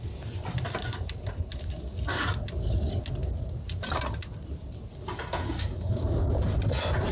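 Wood fire crackling inside a clay tandoor oven while sticks of firewood are knocked and laid into it. Under the crackles runs a low rushing that grows louder toward the end as the fire takes hold.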